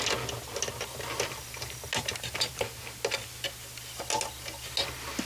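Irregular light clicks and taps of hard plastic as hands work yarn across the pegs of a plastic double-knit loom and shift the loom, with a sharper click about halfway in. A steady low hum runs underneath.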